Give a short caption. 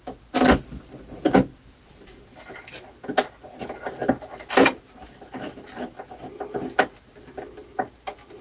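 Scattered clicks, taps and a few sharp knocks of a screwdriver and hands working on a CD changer's metal bottom plate.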